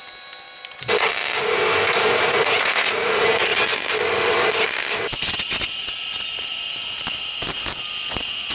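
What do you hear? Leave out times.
Light metallic clinks, taps and knocks of steel parts, shims and hand tools being handled and fitted on a steel workbench.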